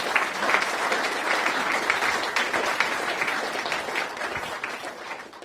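Audience applauding, many hands clapping together, the clapping dying away near the end.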